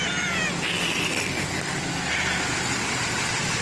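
A vehicle engine running steadily, with a short high squeal that falls in pitch at the very start, followed by passing hissy noise.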